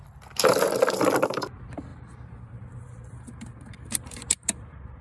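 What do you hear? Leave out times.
Clicks, knocks and metallic clacks from handling a Browning Auto-5 semi-automatic shotgun and its shotgun shells as they are loaded.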